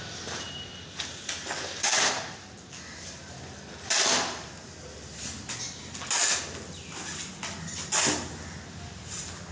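Steel phawda hoe scraping over a concrete floor while sand-and-cement mortar is mixed with water: four sharp scraping strokes about two seconds apart.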